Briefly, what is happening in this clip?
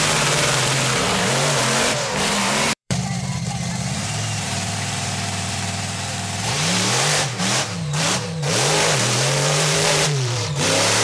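Monster truck supercharged V8 engines running at high revs.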